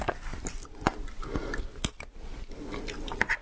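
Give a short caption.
A person biting and chewing frozen passion fruit ice, a dense run of irregular crunches and crackles, close to a clip-on microphone.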